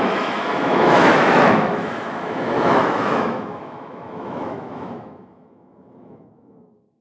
Sound effects > Other
CREAEthr ghost swirling over head
created this using noise from serum 2 and utilizing a doppler effect m4l device + a couple other snapheap presets to sweeten it up. was imaging a pair of ghosts or dementor-type creatures swirling overhead.
ucs, dementor